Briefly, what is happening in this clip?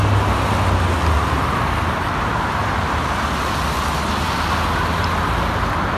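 Road traffic on a wide multi-lane city street.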